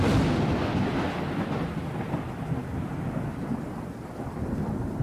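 Thunder with rain: a sudden loud crash just after the start that rolls on as a steady rumble and hiss.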